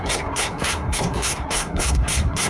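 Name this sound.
ratchet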